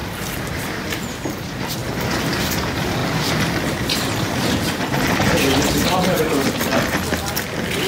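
Outdoor background noise with indistinct voices that are clearest a little past the middle, over a steady low rumble, with scattered short clicks and knocks.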